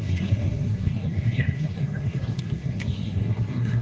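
Outdoor ambience: a steady low rumble, a few short bird chirps about one and a half seconds in, and a single sharp click about three seconds in.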